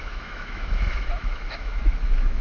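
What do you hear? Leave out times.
Fast river current rushing and splashing around a body-worn camera riding at the water's surface, with a heavy low rumble of water and wind buffeting the microphone.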